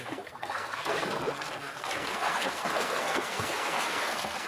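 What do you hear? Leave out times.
Water splashing and churning around a swimmer pushing through a lake on an inflated goatskin float.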